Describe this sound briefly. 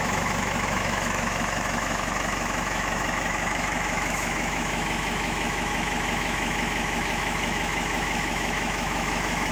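Ford 5000 farm tractor's engine idling steadily.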